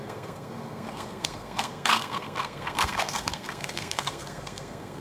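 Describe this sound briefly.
Small plastic bottle of hing (asafoetida) being handled and its cap opened.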